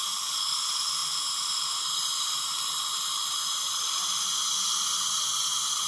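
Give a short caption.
Dental suction tube drawing air at the mouth: a steady, even hiss, with a faint low hum beneath it.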